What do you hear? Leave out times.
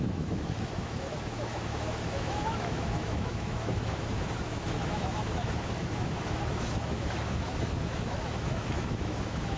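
Steady wind buffeting the microphone over rushing water, recorded from a boat moving on a river.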